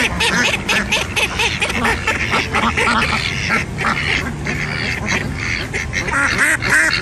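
A group of ducks, mallards among them, quacking repeatedly with many short calls overlapping, building to a fast run of loud quacks near the end.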